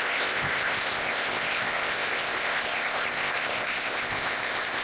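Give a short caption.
Audience applauding steadily, with many hands clapping together.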